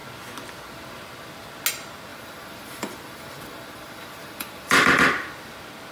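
Spoon scooping flour into a metal measuring cup: a couple of faint clicks, then a quick run of ringing metal clinks about four and a half seconds in and another sharp clink near the end.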